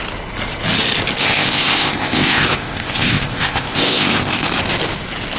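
Rustling and crinkling of a padded pet bed's quilted fabric in several short bursts as a tiny kitten scrabbles over it and climbs its rim.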